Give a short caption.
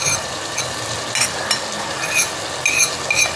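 A steel spoon scraping and tapping ground spices off a plate into a pressure cooker: a string of faint, light clinks and scrapes over a low steady hiss.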